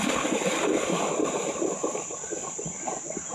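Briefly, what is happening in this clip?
Steady high-pitched insect drone from the woods.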